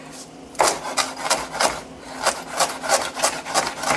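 Chef's knife chopping celery on a wooden cutting board: quick even cuts, about three a second, beginning a little under a second in.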